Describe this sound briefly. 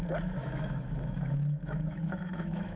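Muffled underwater drone of a research vessel's engine and propeller, picked up through a pole-mounted GoPro's housing, with water rushing past the housing. The hum stays steady throughout, dipping briefly now and then.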